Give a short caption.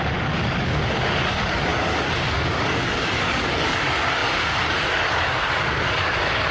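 The GEnx jet engines of a Boeing 747-8 freighter roar during the landing rollout.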